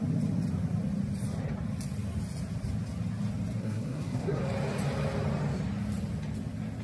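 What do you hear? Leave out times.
CNC laser cutting machine running as it cuts sheet steel: a steady mechanical hum that swells and eases a few times, with a few sharp clicks.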